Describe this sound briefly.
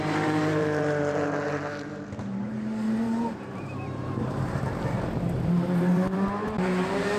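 Rally car engines at full throttle.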